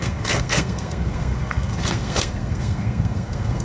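Sharp clicks and light rattles of small fishing tackle being handled, four or so in all, the loudest about two and a half seconds in, over a steady low rumble.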